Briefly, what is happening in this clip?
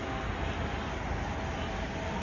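City street ambience: a steady rumble of traffic with voices of passers-by.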